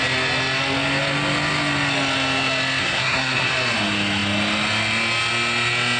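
Holden VN Commodore's 3.8-litre V6 held at high revs in a burnout, spinning the rear tyres. The revs dip briefly about three and a half seconds in, then are held high again with a slight waver.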